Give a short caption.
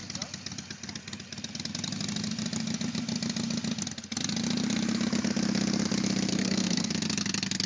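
Harley-Davidson V-twin motorcycle engine running with a steady drone.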